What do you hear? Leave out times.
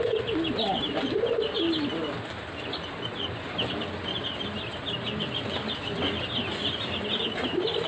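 A brood of Sonali chicks peeping, many short high cheeps overlapping without a break.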